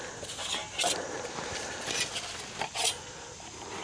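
Thin metal panels of a flat-pack puzzle camp stove being handled and slotted together, giving a few sharp metallic clicks and clinks spread over the few seconds.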